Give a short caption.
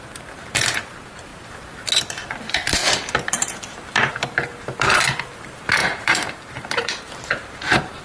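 Small plastic and metal parts of an action figure being handled and taken apart.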